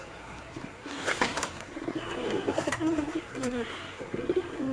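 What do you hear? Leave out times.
Domestic pigeons cooing in a loft.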